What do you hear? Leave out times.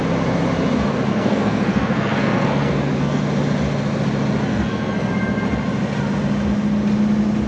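Vehicle driving along a road with its top down: a steady engine drone and road noise, with wind buffeting the microphone in frequent low thumps.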